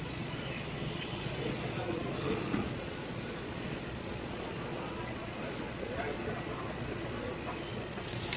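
Crickets chirping steadily in two high, rapidly pulsing trills at slightly different pitches, with a few sharp clicks near the end.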